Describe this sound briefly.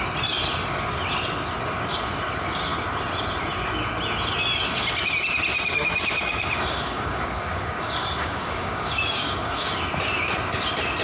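Songbirds chirping and calling on and off.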